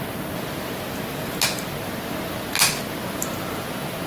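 Small scissors snipping into the end of a paper straw: two short, sharp snips about a second apart, with a fainter tick after them, over near silence.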